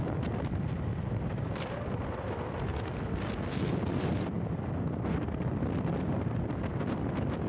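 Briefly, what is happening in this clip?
Wind buffeting the microphone of a moving Bajaj Pulsar 150 motorcycle, with its air-cooled single-cylinder engine running underneath at a steady cruise.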